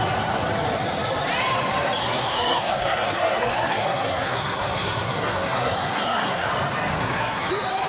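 Sound of a basketball game in a large, echoing gym: the ball bouncing, short sneaker squeaks and voices of players and spectators, all steady throughout. The sound drops out for a split second a little past seven and a half seconds in.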